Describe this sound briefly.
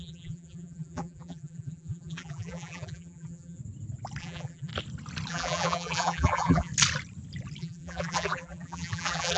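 Shallow, muddy water splashing and sloshing in irregular bursts as a hand-held scoop net is worked through it, with scattered small clicks and drips.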